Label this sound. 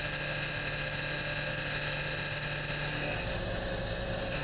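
milling machine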